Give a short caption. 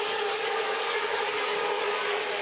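A pack of racing motorcycles at speed on the circuit, their engines blending into one steady, many-toned drone that grows slowly louder as the bikes come closer.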